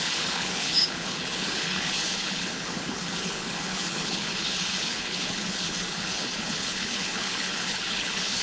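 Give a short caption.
Steam locomotive hauling a train past.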